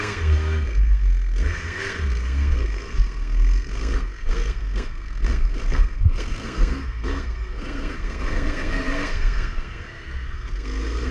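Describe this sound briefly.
Dirt bike engine revving up and dropping back again and again as the throttle opens and closes over the trail, with scattered clattering knocks from the bike over rough ground.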